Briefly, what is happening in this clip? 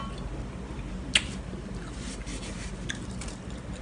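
A person eating braised chicken feet and tom yum instant noodles by hand: close-up chewing and biting with wet mouth clicks and smacks.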